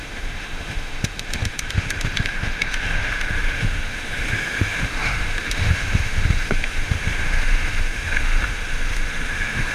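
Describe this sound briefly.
Mountain bike rolling along a dirt trail: tyre noise on dirt and rock with wind buffeting the microphone, and short rattles and clicks from the bike over bumps.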